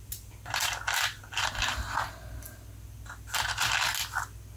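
Small plastic butterfly buttons clicking and rattling together in several short bursts as fingers pick through them in a compartment of a plastic organizer box.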